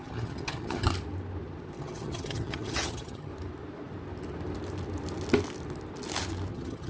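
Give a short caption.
Scattered rustles, crinkles and light clinks of a beaded metal jewelry piece and its wrapping being handled, over a steady low hum.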